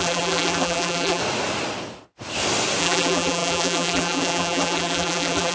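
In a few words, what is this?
rushing noise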